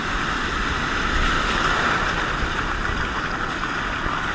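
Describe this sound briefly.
Whitewater surf rushing around a camera held low in the shallows: a steady hiss of broken waves with a low rumble underneath.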